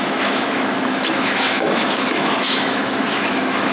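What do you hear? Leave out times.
A spice jar and a metal spoon handled and set down on a wooden tabletop.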